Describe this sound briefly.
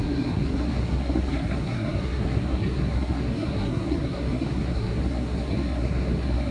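Boeing 757-200 airliner cabin noise heard from a window seat over the wing during descent: a steady, low, even rush of engines and airflow, with a faint thin high tone above it.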